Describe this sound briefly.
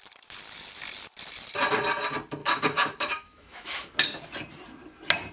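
A file rasping on the cut end of a steel tube clamped in a bench vise, deburring the edge. The strokes get shorter.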